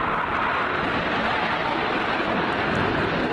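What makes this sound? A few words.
jet aircraft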